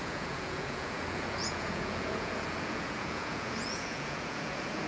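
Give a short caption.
Steady wash of rain and city background noise, with a few faint, short, high bird chirps scattered through.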